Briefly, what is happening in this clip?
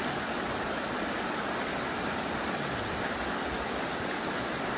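Steady rush of flowing stream water.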